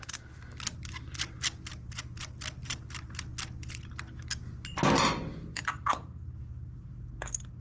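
Screwdriver turning the brass main jet back into a small-engine carburetor body, giving a quick, even run of light clicks, about five a second. About five seconds in a louder, short clatter, then a few scattered clicks.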